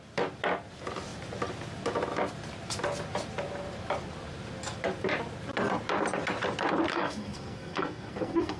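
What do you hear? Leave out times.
Mallet tapping on wooden boards clamped edge to edge in pipe clamps.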